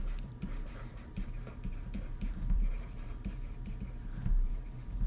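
Stylus writing on a tablet screen: a run of light, irregular taps and short scratches as words are handwritten, over a low steady hum.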